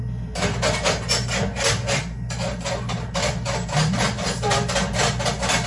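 Paper towel rubbing back and forth on a hard surface, a quick series of scrubbing strokes at about four a second.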